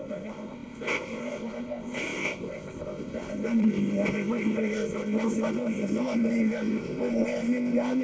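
An AM talk broadcast received on a crystal radio: a voice speaking amid hiss and a steady low hum. It grows clearly louder about three seconds in, as the station is tuned in with the wave trap coil switched into the circuit, which strengthens the signal.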